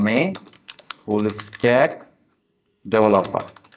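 Typing on a computer keyboard: a run of quick keystrokes.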